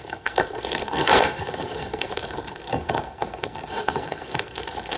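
Tape being picked at and peeled off a toy figure's box, with the packaging crinkling and small clicks and rustles. A short, loud rip about a second in.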